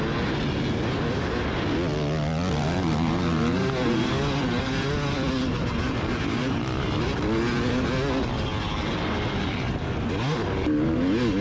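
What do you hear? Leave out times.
Yamaha 250cc two-stroke motocross bike engine being ridden hard, revving up and dropping back again and again as the rider works the throttle and shifts through the track.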